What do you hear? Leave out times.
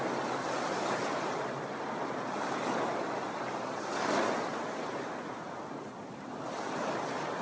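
Small Lake Michigan waves washing onto a sandy beach.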